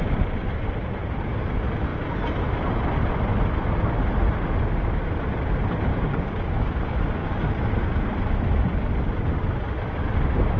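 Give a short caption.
Steady traffic noise heard from a vehicle moving along a town road: a continuous low rumble of engine, tyres and wind.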